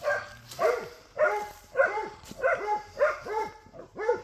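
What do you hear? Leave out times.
A hunting dog baying at wild boar.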